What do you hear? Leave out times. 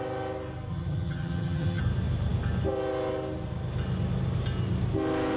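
BNSF loaded coal train led by GE ES44AC diesel locomotives approaching, the engines rumbling steadily.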